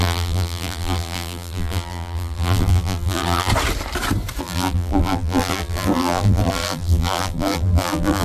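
Repeated irregular scraping and rubbing strokes, growing busier from about two and a half seconds in.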